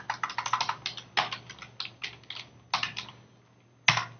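Typing on a computer keyboard: a quick run of keystrokes in the first second, a few scattered keystrokes after, and one louder key press about four seconds in.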